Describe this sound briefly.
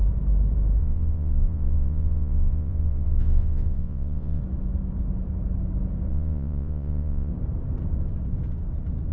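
Cab of a DAF truck on the move: the diesel engine and road noise make a steady low rumble.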